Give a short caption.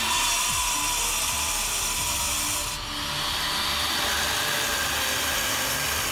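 Angle grinders with diamond cutting discs cutting masonry blocks: a steady whine and gritty hiss.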